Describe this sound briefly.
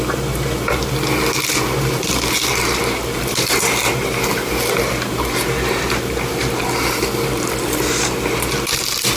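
Crunchy hard-shell tacos being bitten and chewed fast.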